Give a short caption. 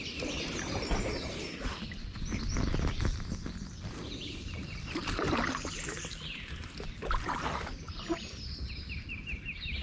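Several woodland birds singing and calling all through, with overlapping chirps, trills and rising notes. A few brief, louder paddle splashes from the kayak come in between.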